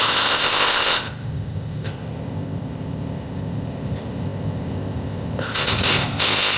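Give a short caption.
MIG welder tack-welding a sheet-steel fender panel onto a steel wire-form buck.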